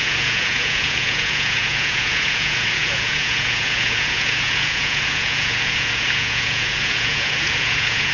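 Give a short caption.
A large fountain's tall water jet splashes steadily into its basin, a continuous even rush of water.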